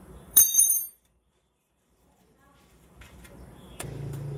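A single sharp metallic clink about half a second in, ringing high and dying away within half a second. Near the end a click is followed by a low steady hum.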